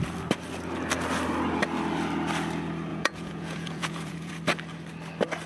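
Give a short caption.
A hand spade digging into dry, crumbly earth to open a rice-field crab burrow, giving several sharp scraping strikes of the blade with soil falling away. A steady low hum runs underneath.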